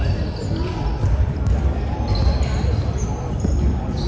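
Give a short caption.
Live basketball play on a hardwood court in a large, echoing hall: the ball bouncing as it is dribbled, amid players' indistinct shouts and calls.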